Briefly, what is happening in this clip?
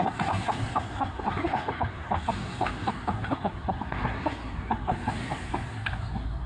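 A flock of hens clucking.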